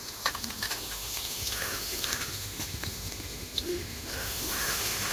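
Hot oil sizzling with small crackling pops in an iron kadai as food fries. Crows caw in two short runs, about one and a half seconds in and again toward the end.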